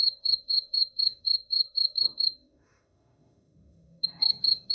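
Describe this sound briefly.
Cricket chirping.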